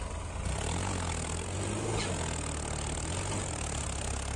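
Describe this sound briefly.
New Holland 3630 diesel tractor engine labouring under heavy load as it drags a levelling blade through sand, its note rising and falling, with other tractor engines running alongside.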